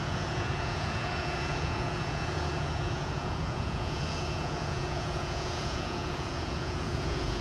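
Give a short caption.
Airbus A330-900neo's Rolls-Royce Trent 7000 turbofans running at low thrust as the airliner taxis slowly past: a steady jet whine and rush with faint steady tones in it.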